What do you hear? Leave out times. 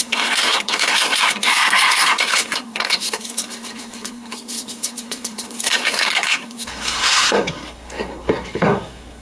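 Workbench handling of wooden birdhouse boards and small hardware: scattered knocks, taps and clatter of wood set down and shifted on a wooden bench.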